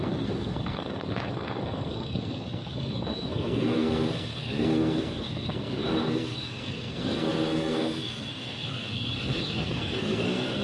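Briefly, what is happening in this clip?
Small single-cylinder motorcycle engines, a Honda CG 160 Fan among them, running in a group at street speed, with wind on the microphone.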